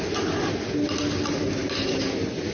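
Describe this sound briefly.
Stainless steel spatula scraping cream around a porcelain dish and against the inside of a glass jar. It makes a run of short scrapes and clicks.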